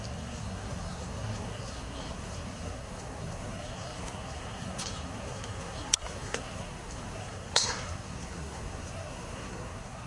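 Two sharp clicks of golf clubs striking balls, about a second and a half apart near the middle, over a steady low outdoor rumble. Birds chirp faintly in the first half.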